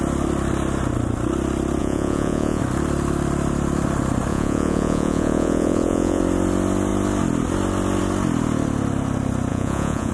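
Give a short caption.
KTM 450 single-cylinder four-stroke dirt bike engine under way, its revs rising and falling over and over as the throttle is opened and closed, with some clatter.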